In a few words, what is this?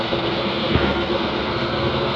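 aircraft engine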